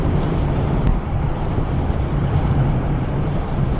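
Motorcycle cruising at a steady speed, its engine a constant low drone under heavy wind rush on the microphone.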